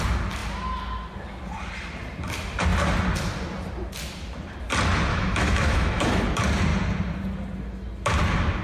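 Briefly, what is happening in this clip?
Step team stomping in unison on a stage.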